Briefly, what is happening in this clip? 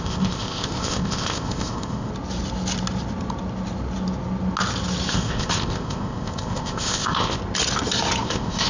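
Thin foil wrapper crinkling and tearing as it is peeled off a chocolate egg.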